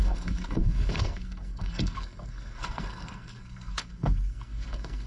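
Sound on a small fishing boat while a fish is played to the net: a steady low hum and wind rumble on the microphone, with scattered sharp clicks and knocks from gear and movement on the boat.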